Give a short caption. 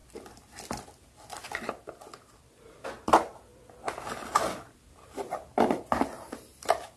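Whole garlic bulbs and lime slices being pressed by hand into a clear plastic jar: quiet, irregular rustles of papery garlic skin and light knocks against the plastic.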